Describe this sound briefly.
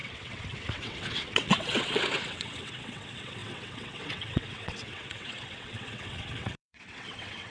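Splashes in a canal's still water as things are thrown in.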